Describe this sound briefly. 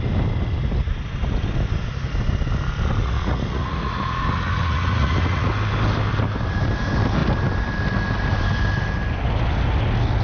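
Small motor scooter running while ridden along a road, its engine hum mixed with wind and road noise on the camera's microphone. Other scooters and traffic pass by.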